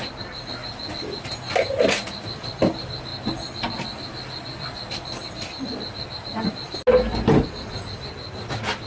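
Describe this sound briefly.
A steady, high, finely pulsing insect trill, with scattered knocks and clicks over it.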